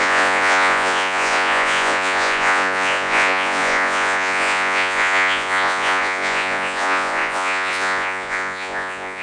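An audience of schoolboys applauding, a steady round of clapping that tails off near the end.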